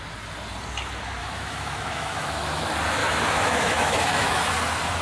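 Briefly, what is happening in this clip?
A vehicle passing on a wet road.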